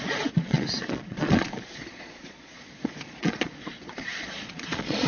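Scattered clicks, knocks and rustling of things being handled inside a car, heard in the cabin.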